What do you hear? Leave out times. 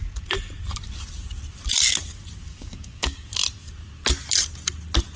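A dry 2x4 board being struck and split into kindling for a fire: a series of about ten sharp wooden knocks and cracks at uneven intervals.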